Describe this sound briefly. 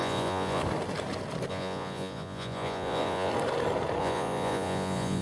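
00 gauge model train running on garden track.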